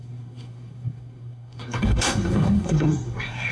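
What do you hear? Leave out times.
A door latch clicks as the door is opened, a few thumps follow.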